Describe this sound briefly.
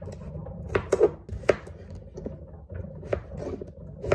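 Cooking at a stove.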